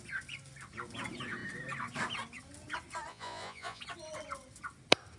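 Young chickens, about twelve weeks old, clucking and making short high chirping calls while they feed. There is one sharp click near the end.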